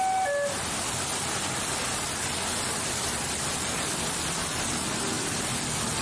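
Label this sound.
crossing alarm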